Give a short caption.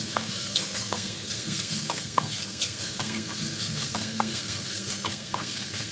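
Stir-fry sizzling in an aluminium wok, with frequent short knocks and scrapes of a wooden spatula against the pan as the food is tossed.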